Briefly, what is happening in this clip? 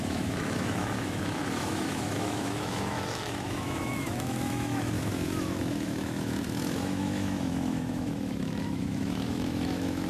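Several ATV engines running together, their notes overlapping and revving up and down.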